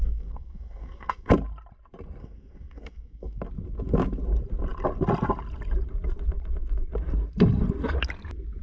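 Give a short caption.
Water heard underwater through a submerged camera: a muffled low rumble of water moving, with gurgling and scattered sharp knocks and clicks, several of them loud.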